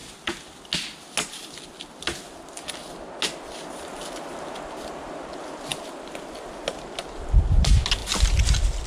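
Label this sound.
wood chopping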